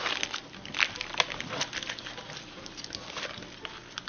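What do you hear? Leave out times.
Clear slime packed with cut pieces of jumbo plastic straws being squeezed and kneaded by hand: the straw pieces crunch and crackle in many small clicks.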